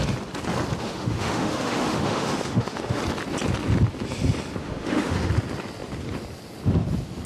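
Strong gusty wind buffeting the microphone: a loud rushing noise with deep buffeting that swells and eases with each gust.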